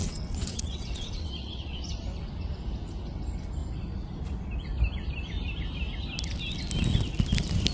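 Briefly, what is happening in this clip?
Birds chirping in several short bouts over a steady low outdoor rumble.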